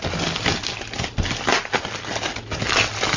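Tissue paper crinkling and rustling as it is pulled out of a wicker basket by hand, in irregular rustles with sharp crackles.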